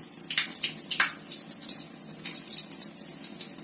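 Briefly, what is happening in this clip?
A thin stream of rinse water, driven by CO2 at about 1 bar up a keg's dip tube and out of the tap, splashes steadily onto a tiled floor, with frequent irregular spattering crackles.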